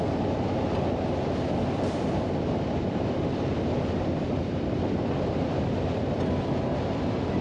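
Harley-Davidson V-twin motorcycle cruising at a steady speed on the highway: a constant engine rumble under heavy wind and road rush.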